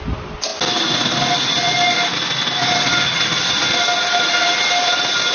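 A few light knocks of the wooden slab being handled. Then, about half a second in, a band saw cutting lengthwise through the live-edge slab: a steady loud hiss with a whine that comes and goes.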